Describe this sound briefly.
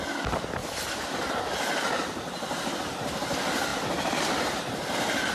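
Metra commuter train of bilevel gallery cars passing at speed.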